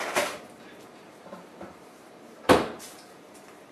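A single sharp knock about two-thirds of the way through, with a short ring-out, against quiet room tone.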